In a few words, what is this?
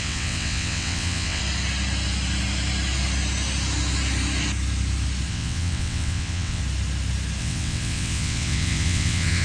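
lawn mower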